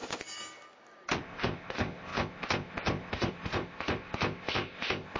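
Unsuppressed AR-pattern rifle firing on full auto: a fast burst that ends under half a second in, then after a short pause a long string of shots at about three a second. The rifle is running dirty without its suppressor and is cycling slowly.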